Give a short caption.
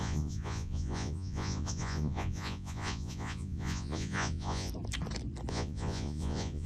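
Mother cat chewing and eating the placenta after giving birth.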